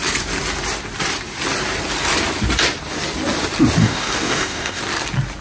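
Tent fabric rustling as a folded tent is squeezed and strapped tight by hand, with a single sharp click about halfway through.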